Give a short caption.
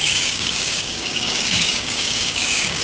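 Servo motors of a small four-legged walking robot whining continuously as it steps and flexes its legs.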